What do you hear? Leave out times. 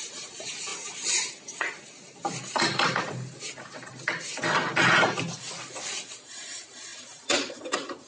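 Plywood star knobs handled on wood: irregular scraping and rubbing as they slide along a wooden rail, with short knocks as they are set down.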